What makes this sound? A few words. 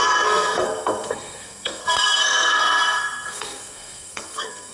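metal plate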